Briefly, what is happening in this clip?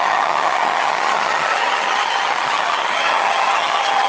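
Audience applauding steadily, with voices mixed in.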